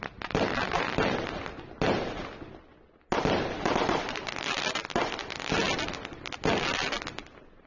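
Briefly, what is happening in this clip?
Fireworks display: aerial shells bursting in rapid volleys of bangs and crackle. Each run of bursts dies away, and the sound breaks off and starts again abruptly at full loudness several times.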